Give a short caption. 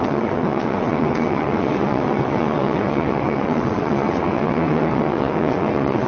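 Steady running noise of a metro train, an even rumble without distinct events.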